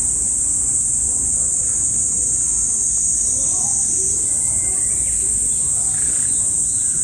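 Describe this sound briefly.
A steady, high-pitched drone of insects, unbroken, over a low background rumble.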